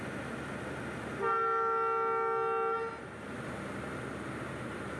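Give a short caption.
ZCU-20 diesel-electric locomotive running steadily under a constant hiss.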